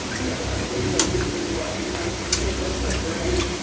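Eating sounds of people eating rambutans: irregular small clicks and smacks from mouths and fruit, about half a dozen in four seconds, over a low murmur.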